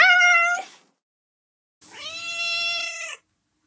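Domestic cat meowing twice: a first call that rises in pitch and then holds, and a steady second meow about two seconds in.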